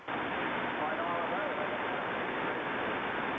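Radio transceiver speaker giving loud, steady band static that comes up a moment after the transmitter is unkeyed and the receiver opens. A weak, barely readable voice signal lies under the noise.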